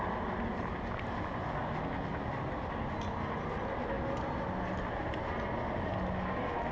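Steady rumbling noise from a body-worn camera as the handler walks the dog, with faint light clinks of the dog's chain leash now and then.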